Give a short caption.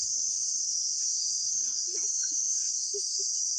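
Steady, high-pitched chorus of insects.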